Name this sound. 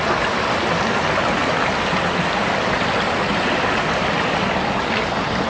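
brook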